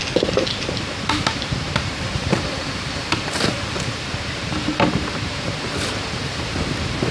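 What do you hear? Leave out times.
A handful of sharp knocks and clicks from a cut bamboo tube being handled and set down beside a small wood fire.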